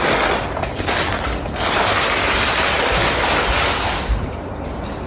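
A foil bag of dry cat food rustling as kibble is tipped into a glass bowl, then a cat eating the dry food from the bowl. The rustling swells in the middle and fades near the end.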